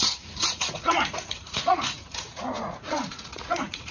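A dog barking in a quick run of short barks that fall in pitch, mixed with sharp cracks.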